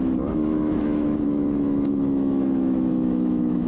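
Sport motorcycle engine running at road speed, with wind noise on the microphone. The engine note rises briefly about half a second in, then sinks slowly as the bike eases off.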